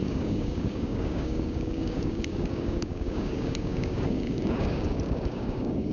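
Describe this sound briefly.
Onboard sound of a Honda 70cc race motorcycle's small single-cylinder engine, revving up in rising sweeps and dropping back again and again as it accelerates out of corners and backs off into them, over a steady rush of wind and spray noise.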